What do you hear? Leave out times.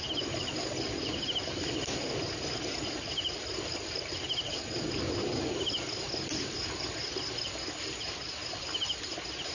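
Night insects, crickets, chirping steadily.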